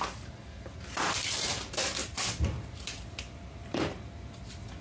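Manuals, a plastic bag of parts and rubber tires being handled and dropped into a cardboard box: a run of short paper-and-plastic rustles and clatters, a low thump, then a sharper knock about four seconds in.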